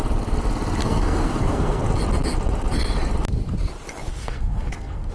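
Motorcycle on the move: engine running with wind buffeting the microphone. About two-thirds of the way through the sound drops off abruptly and carries on quieter.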